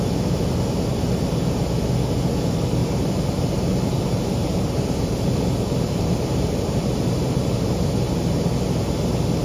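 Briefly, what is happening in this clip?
Aircraft engine running steadily, heard from inside the cabin: a constant low hum under a broad hiss of engine and air noise.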